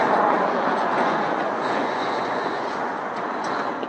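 Steady outdoor background noise, an even rush without voices, slowly easing and starting to fade out at the very end.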